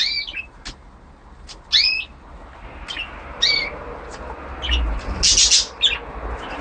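Young budgerigars chirping: three short, sweeping contact chirps about a second and a half apart, with light clicks and taps in between. About five seconds in comes a brief, much louder harsh squawk.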